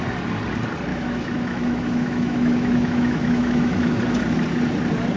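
Minibus engine idling close by, a steady, even hum.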